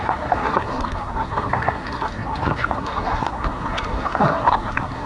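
Rustling of a nylon jacket and bankside grass as a person moves, with many small scattered crackles and ticks.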